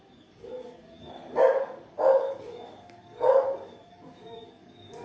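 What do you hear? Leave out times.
Small shaggy white terrier-type dog barking: about eight sharp barks, the first four in quick succession.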